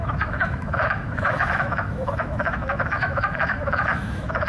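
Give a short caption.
A chorus of wood frogs croaking: many short croaks overlapping in a dense, continuous stream.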